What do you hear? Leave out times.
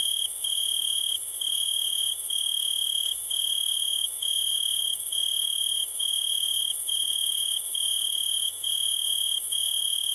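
Crickets chirping.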